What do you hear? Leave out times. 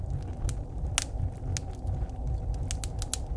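Wood fire crackling in a wood stove, with many irregular sharp pops, over the steady low rumble of blizzard wind.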